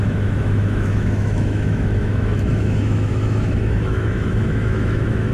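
Honda CB300 single-cylinder motorcycle cruising at about 65–70 km/h: steady engine hum with road noise.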